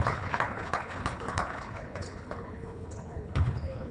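Scattered hand claps in a gymnasium after a made free throw, with voices in the background; a single thump about three and a half seconds in.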